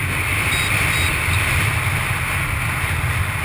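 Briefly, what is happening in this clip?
Rushing wind buffeting the microphone of a paraglider in flight, a steady low rumble.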